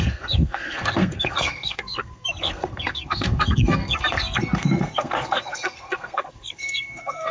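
Chickens clucking, mixed with many short, high peeps from young chicks. A single thump comes about a second in.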